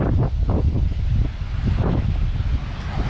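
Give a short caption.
Strong wind buffeting the microphone in irregular gusts, with ocean surf underneath.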